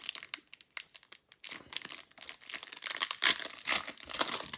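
Foil trading card pack wrapper crinkling as it is handled and ripped, a dense run of crackles that is loudest about three and a half to four and a half seconds in.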